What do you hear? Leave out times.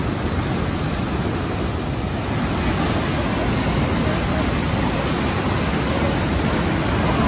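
Whitewater of a glacial river rushing through a narrow rock canyon and over falls.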